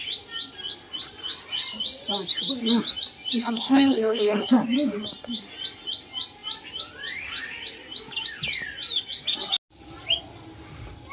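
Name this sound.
bird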